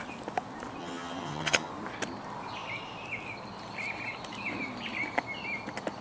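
Outdoor ambience with a bird calling in quick repeated chirps, mostly in the second half. Scattered sharp clicks and one louder crack about one and a half seconds in come from a dog gnawing a bone.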